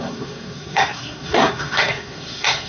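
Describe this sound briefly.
A spatula stirring chopped garlic and ginger in ghee in a nonstick frying pan.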